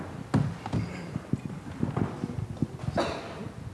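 Irregular knocks, taps and clicks of a handheld microphone and a laptop being handled, some in quick runs, with a short murmur of voices.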